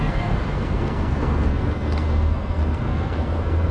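Steady low rumble of city street traffic, with people's voices in the background.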